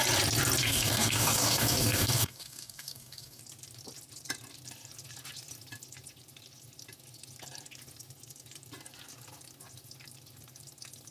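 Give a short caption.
Breaded chicken donuts deep-frying in hot oil in a steel pot: loud, steady sizzling and bubbling, broken by a few short cuts.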